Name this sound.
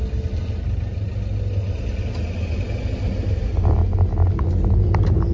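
car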